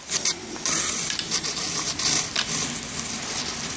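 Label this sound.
beep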